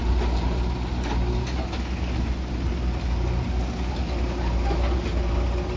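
Heavy diesel engines of a JCB 3DX backhoe loader and a tractor running steadily with a low hum, with a few faint clanks.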